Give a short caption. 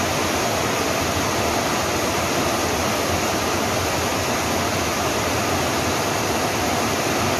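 Rain falling steadily: an even, unbroken hiss with no single drops or thunder standing out.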